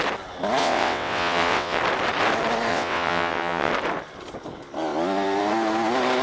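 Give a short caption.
KTM 85 SX two-stroke motocross bike engine revving hard.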